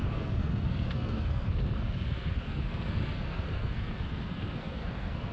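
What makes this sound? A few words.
wind noise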